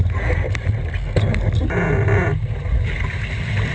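Wind buffeting the microphone with a heavy low rumble as a Sunfish sailboat's hull rushes through choppy water, with scattered knocks and a burst of splashing spray about two seconds in.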